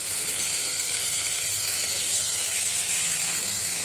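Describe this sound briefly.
Hot oil sizzling steadily in an open pressure cooker as stuffed ridge gourds fry with onion and curry leaves.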